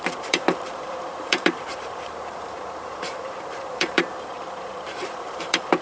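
Plastic push-buttons on a solar charge controller's keypad clicking as they are pressed and released: four presses, each a quick double click, over a faint steady hum.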